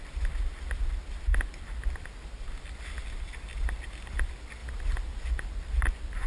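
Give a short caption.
Footsteps through dry leaves and brush, heard on a body-worn action camera moving through undergrowth, with irregular sharp crunches and snaps. Under them runs a steady low rumble of wind and handling noise on the microphone.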